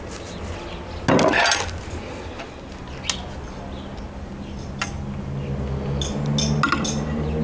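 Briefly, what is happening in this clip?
Dishes and cutlery clinking and knocking: about half a dozen sharp, separate clinks.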